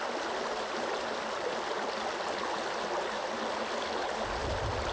The River Went, ladies and gents.
Recorded w/ ZOOM H1, hi-pass filter used in Audacity to reduce wind noise.
18 August 2014, 14:07